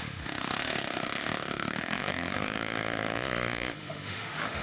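Motocross bike engine revving hard under throttle, its pitch rising and wavering, then dropping away suddenly about four seconds in.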